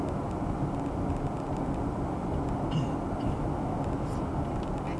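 Steady road noise of a car driving at speed, heard from inside the cabin: an even low rumble of tyres and engine.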